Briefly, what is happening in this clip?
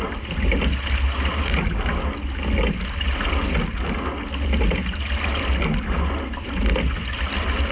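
Quadruple scull being rowed at race pace.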